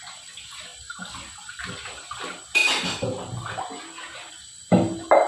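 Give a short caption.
Tap water running into a stainless steel sink while a stainless steel pressure cooker is rinsed and handled.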